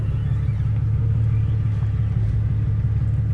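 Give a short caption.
Jeep Cherokee XJ engine running steadily at low revs as the Jeep crawls slowly over dirt, a constant low hum with no revving.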